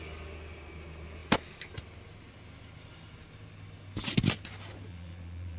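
A dog growling quietly in her sleep, a low steady rumble that grows stronger near the end, with a few sharp clicks and knocks, the loudest cluster about four seconds in.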